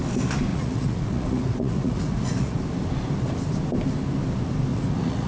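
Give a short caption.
Marker pen writing on a whiteboard: a few scratchy strokes and about five sharp taps as the pen tip meets the board, over a steady low hum.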